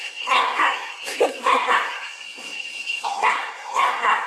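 Pomeranian puppy barking and yipping at a Clocky alarm clock: short, high barks several a second, with a brief lull a little past the middle. A thin, steady high tone runs underneath and stops about three seconds in.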